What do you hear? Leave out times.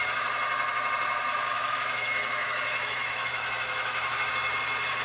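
Homemade treadmill-roller wire stripper driven by an old 110-volt electric fan motor, running steadily with a constant hum.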